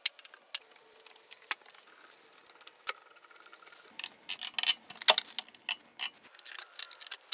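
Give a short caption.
Metal bar clamps and F-clamps clattering and clicking as they are set and tightened down on wooden cauls over a veneer glue-up.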